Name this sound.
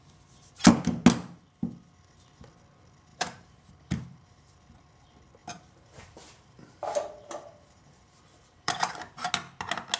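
spring barrel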